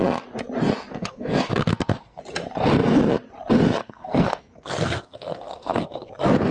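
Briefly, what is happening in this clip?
Freezer frost being bitten and chewed, picked up close by a clip-on microphone.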